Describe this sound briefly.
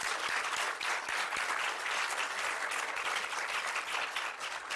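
A small audience applauding, with separate claps audible.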